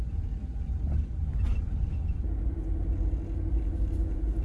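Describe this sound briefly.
Steady low rumble of a car's engine and road noise heard from inside the cabin.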